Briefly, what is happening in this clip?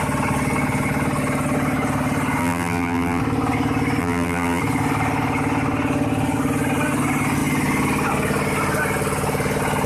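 Single-cylinder horizontal diesel engine running steadily under load, belt-driving a rotary drum sifter for shredded coconut coir.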